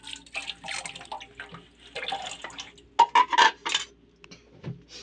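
Water splashing and sloshing as freshly cleaned small fish are rinsed and moved by hand in a plastic colander, in irregular bursts with a cluster of louder splashes and knocks a little past the middle.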